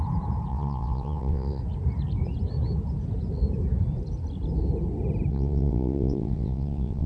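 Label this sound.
birds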